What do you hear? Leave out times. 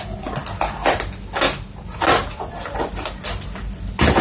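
Box cutter slicing through packing tape and cardboard on a taped-up parcel, with irregular scraping, ripping and knocking as the box is cut and handled.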